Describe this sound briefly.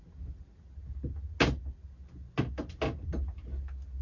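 Rummaging on a closet shelf: irregular knocks, clicks and rustling as things are shifted about, with a low rumble underneath.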